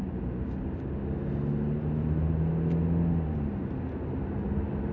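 Engine hum and tyre road noise heard from inside a moving car's cabin. The low hum eases off for a moment a little past three seconds in, then picks up again.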